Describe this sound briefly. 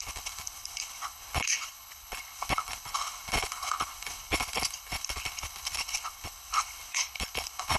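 Irregular sharp clicks and snips of close handwork: thread snips and a small snap-fastened leather case being handled.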